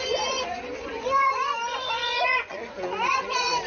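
Young children's high-pitched voices making drawn-out, wordless calls and squeals, two or more overlapping.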